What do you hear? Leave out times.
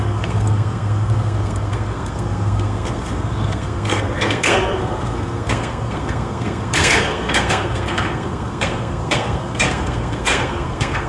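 Screwdriver backing screws out of an air-conditioner condenser's sheet-metal top panel: scattered metallic clicks and scrapes over a steady low hum.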